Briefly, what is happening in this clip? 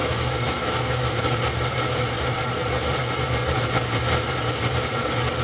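Super 8 film projector running: a steady mechanical whirr and hum at one even level, unchanged as the pictures change.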